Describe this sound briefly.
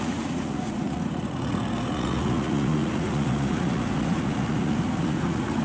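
Tractor diesel engine running steadily under load while the tractor drags a levelling board through a flooded rice paddy on steel cage wheels.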